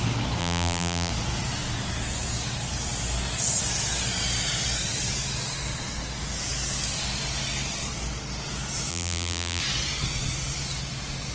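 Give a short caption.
Spray gun hissing steadily as it sprays a liquid base coat over polyurethane foam roofing.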